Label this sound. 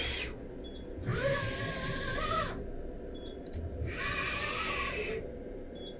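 CNC mill motor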